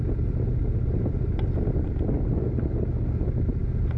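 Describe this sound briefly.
Motorcycle engine running steadily at town speed, with wind rushing past the bike-mounted microphone.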